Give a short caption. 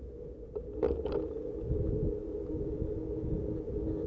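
Road rumble and wind from riding a bicycle along a city bike lane next to car traffic.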